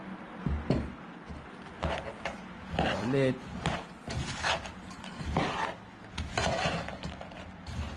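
A metal spoon scraping and knocking against a nonstick pan while stirring a chunky mix of broken biscuits and walnuts in chocolate syrup, in irregular strokes about once a second.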